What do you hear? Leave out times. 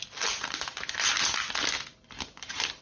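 Wrapper of a trading card pack being crinkled and torn open, in irregular bursts of crackling.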